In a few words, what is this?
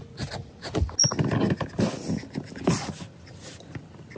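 pencil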